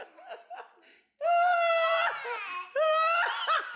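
A man laughing hard: a few faint gasps, then about one and a half seconds in two long, high-pitched bursts of laughter.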